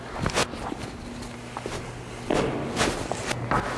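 Boot footsteps and shuffles on a hard floor, with a few short sharp knocks scattered through.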